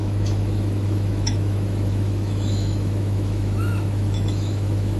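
A steady low hum, with a few faint clicks and two short, faint chirps near the middle.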